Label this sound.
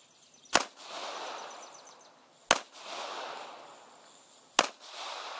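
pistol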